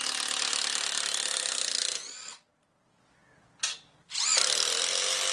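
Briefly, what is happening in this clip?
Bosch GDR 12V-105 12-volt cordless impact driver driving a long wood screw into timber, its impact mechanism hammering rapidly.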